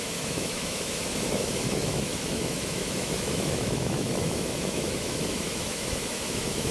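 Steady low roar of river water rushing through a weir's sluice gates, with a fainter hiss above it.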